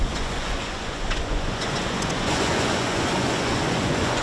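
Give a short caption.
Sea rushing and splashing along a sailing yacht's hull as it sails through chop, with wind buffeting the microphone.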